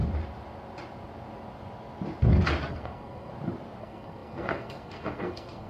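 Large punch balloon on a rubber-band tether being batted by hand and arm: one dull thump about two seconds in, with a few lighter taps around it.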